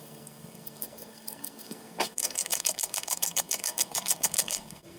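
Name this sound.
pepper mill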